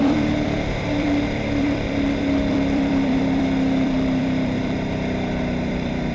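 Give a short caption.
Stock car's V8 engine heard from inside the cockpit on track.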